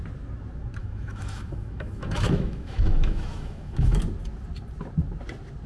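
Knocks, clicks and rubbing from a hotel door being opened and handled. A few loud knocks and thumps come about two to three and a half seconds in, followed by lighter clicks.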